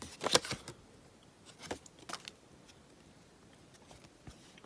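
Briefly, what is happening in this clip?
Stack of Topps Match Attax trading cards handled in the hands, cards slid and flicked against each other: a few sharp clicks and snaps.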